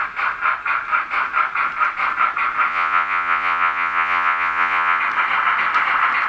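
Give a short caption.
Zimo sound decoder in a Roco H0 model of a DB class 50 steam locomotive, playing steam exhaust chuffs through the model's small speaker as the locomotive pulls away.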